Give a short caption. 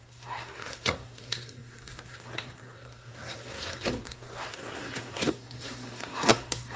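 Slime mixed with foam beads being squeezed, stretched and folded by hand in a glass dish: wet squishing with many sharp clicks and pops.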